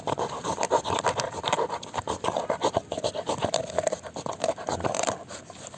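Rapid, irregular clicking and scratching on the hard shell of a stone apple (bael fruit) as it is worked at to crack it open. The clicks thin out about five seconds in.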